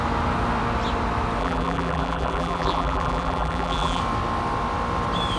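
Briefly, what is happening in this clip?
A steady droning hum with a few held tones runs under a bird chirping.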